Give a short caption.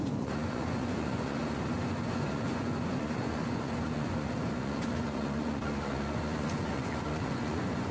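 Steady rushing noise inside the cabin of an Airbus A320-200 airliner, from its engines and the airflow.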